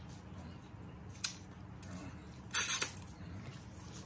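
A noodle strand slurped into the mouth: a short hissy slurp about three seconds in, after a couple of fainter mouth sounds of eating, over a low steady background hum.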